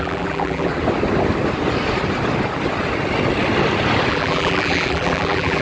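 Steady wind rush buffeting the microphone on a moving motorbike, with road and traffic noise underneath.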